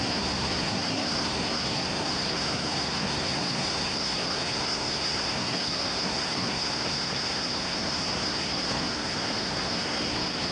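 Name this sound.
rushing water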